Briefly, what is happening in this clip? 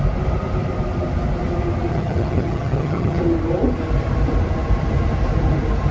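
MP05 rubber-tyred metro train running through a tunnel, heard from the front of the train: a steady rumble with a motor whine that slowly rises in pitch.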